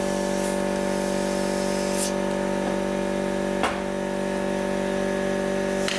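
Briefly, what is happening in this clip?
Compressed air from an airline blow gun forced into a Brembo six-piston brake caliper to push the pistons out against a wooden block: a loud steady hiss with a humming tone.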